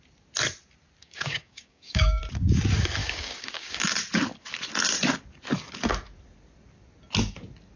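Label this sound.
slime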